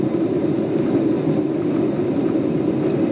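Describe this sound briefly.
Boeing 777-200's Pratt & Whitney PW4000 turbofans at takeoff thrust, heard from inside the cabin during the takeoff roll.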